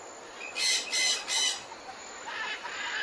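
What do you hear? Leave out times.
Several birds chirping and calling in turn: short rapid trills, quick rising chirps and brief whistled notes, over a steady background hiss.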